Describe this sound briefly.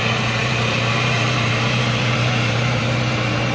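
Tractor diesel engines, among them a Mahindra Arjun's, running hard and steady under full load as two tractors pull against each other; a continuous, unchanging drone.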